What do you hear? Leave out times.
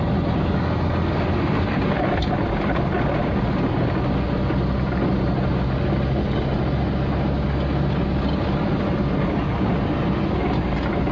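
Inside a Volkswagen Gol driving on a wet road: steady engine hum under continuous road noise from the tyres on wet tarmac.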